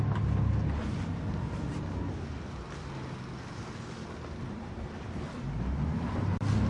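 Work boat's engine running with a steady low hum under wind and water noise. It eases off about half a second in and picks up again near the end as the boat comes alongside a net pen.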